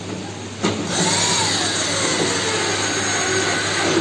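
Cordless drill running for about three seconds as it turns a screw in the top of a washing machine cabinet, starting with a click; its motor pitch rises briefly and then falls as the load changes.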